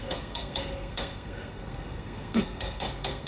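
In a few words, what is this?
parrot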